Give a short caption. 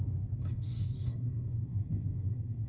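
Running noise inside an AKN VTA diesel railcar: a steady low rumble of engine and wheels on the track.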